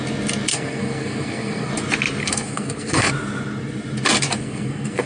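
Series of sharp mechanical clicks and clunks from the open VHS deck of a Hitachi VT-680ME portable video recorder as its cassette mechanism works, over a faint steady hum; the loudest click comes about halfway through.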